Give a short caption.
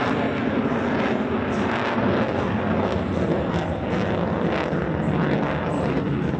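F-35B Lightning II's Pratt & Whitney F135 turbofan engine, a loud, steady jet roar as the fighter manoeuvres at display power.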